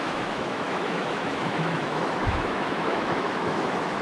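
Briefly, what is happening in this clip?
Fast mountain stream running over rocks in rapids, a steady rushing noise.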